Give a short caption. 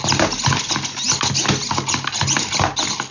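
Hobby servo motors of a 3D-printed robot arm whirring and chattering in quick starts and stops as the arm is driven about by joystick, over a low steady buzz.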